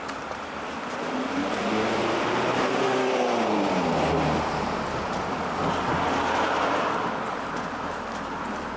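A car drives past, loudest about three and a half seconds in, its engine note dropping in pitch as it goes by. A second vehicle passes more quietly around six to seven seconds in.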